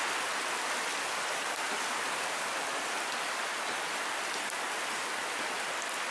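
A steady, even water hiss with a few faint, scattered ticks.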